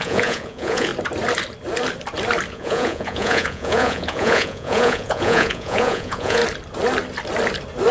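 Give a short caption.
Brastemp Ative! Smart Sensor 11 kg top-loading washing machine (BWP11) agitating a load of clothes in soapy water.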